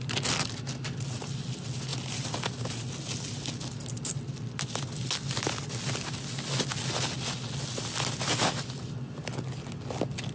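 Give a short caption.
Plastic poly mailer bags being pulled and torn open, the plastic packaging crinkling and crackling.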